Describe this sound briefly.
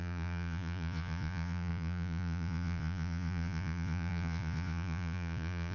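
1981 SS 440 snowmobile's two-stroke engine idling steadily.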